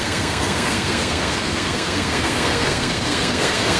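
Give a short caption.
Freight cars of a mixed freight train rolling past at speed: a steady rumble with a rapid clickety-clack of wheels over the rail joints.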